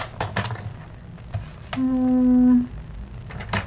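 Light clicks and taps of a sliding-blade paper trimmer as paper is set on it and cut into a strip, several near the start and one more near the end. About two seconds in, a short hummed note.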